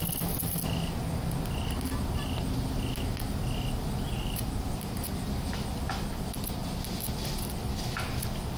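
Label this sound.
cricket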